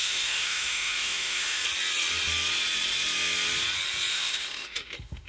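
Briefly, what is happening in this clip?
Cordless angle grinder with a cutting disc cutting through a steel leg of a boat-trailer roller support.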